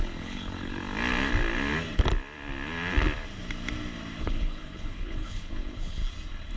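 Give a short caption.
250 SX two-stroke dirt bike engine revving up and down again and again as it is ridden hard, with a few sharp knocks and some clatter.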